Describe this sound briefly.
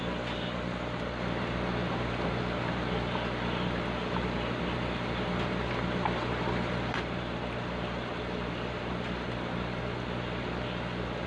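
Steady electric hum of an aquarium air pump running, with a few short sharp clicks from handling the airline tubing.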